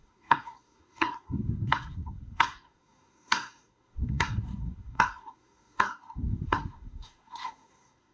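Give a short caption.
Kitchen knife slicing small cucumbers into chunks on a plastic cutting board.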